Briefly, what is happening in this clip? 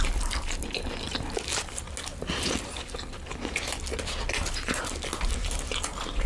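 Close-up chewing and biting of muli paratha and aloo methi sabzi eaten by hand.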